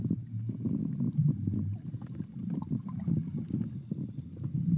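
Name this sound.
water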